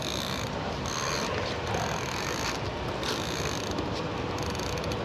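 Fixed-spool carp reel being cranked, its gears turning steadily as line is wound back in after a cast, with a hiss that comes and goes about once a second.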